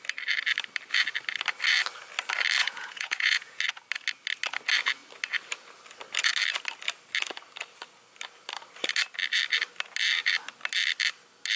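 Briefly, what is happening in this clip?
Cat's claws scratching at a corrugated cardboard scratcher.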